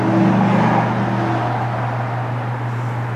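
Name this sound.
background hum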